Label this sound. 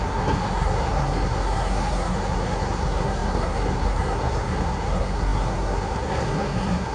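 truck engine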